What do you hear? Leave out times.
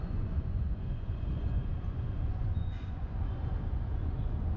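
City street ambience.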